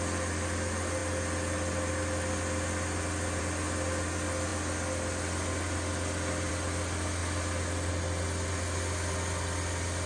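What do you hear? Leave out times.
A Baker Blue Streak portable band sawmill's engine runs steadily.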